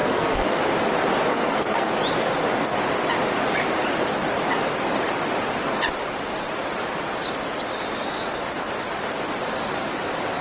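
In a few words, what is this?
goose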